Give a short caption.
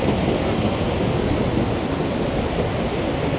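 Steady rush of sea surf washing on the shore, with wind rumbling on the microphone.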